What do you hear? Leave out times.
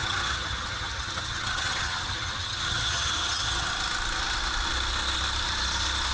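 Go-kart engine running, heard on board the kart as it is driven round an indoor track.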